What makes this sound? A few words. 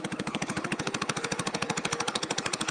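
boat engine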